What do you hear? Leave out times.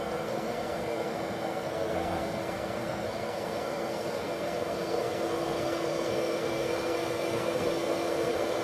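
Bee vacuum running.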